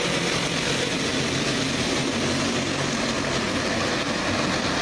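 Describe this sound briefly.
A pack of dirt-track racing karts with small single-cylinder clone engines running at racing speed, their engines blending into one steady overlapping drone.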